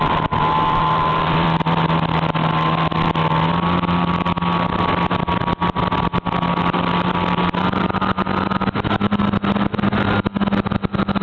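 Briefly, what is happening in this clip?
Radio-controlled plane's motor and propeller in flight, heard from a camera on board: a steady whine over rushing noise.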